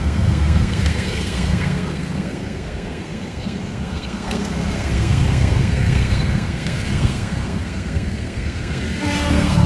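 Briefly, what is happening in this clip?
Road traffic passing close by, a fluctuating low rumble of vehicles.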